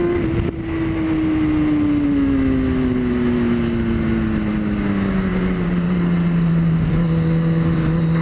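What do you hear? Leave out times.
Sport motorcycle engine heard onboard at track speed, with wind rush throughout.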